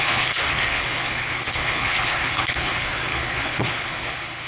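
Computer mouse clicking: a few short, sharp single clicks about a second apart, with a quick double click about one and a half seconds in, over faint room hiss.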